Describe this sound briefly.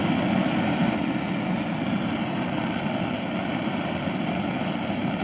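Laboratory gas burner running with a strong flame.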